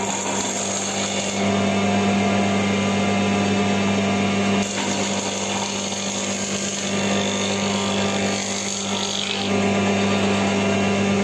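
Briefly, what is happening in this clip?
Woodworking machine's surface planer (randa) running steadily with a motor hum, its four freshly sharpened blades set slightly lower, a wooden strip fed across the cutter block in a few louder passes.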